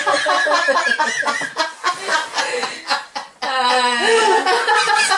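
Several people laughing hard together in rapid bursts, with a long high-pitched laugh about three and a half seconds in.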